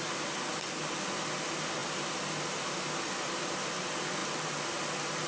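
PrimeWeld TIG325x TIG welder at work: a sharp click about half a second in as the arc strikes, then a steady hiss of the arc over the welder's cooling fan. No electrical static is picked up from the arc.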